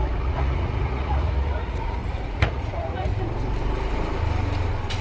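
Motorcycle engine running at low speed with a steady low drone, and people's voices in the background. A single sharp click comes about two and a half seconds in.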